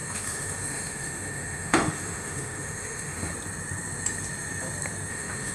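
Wooden chopsticks lifting braised chicken pieces out of red sauce in a stainless steel pot, with faint wet sloshing and small ticks. One sharp click comes about one and a half seconds in.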